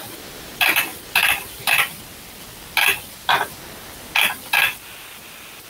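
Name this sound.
computer keyboard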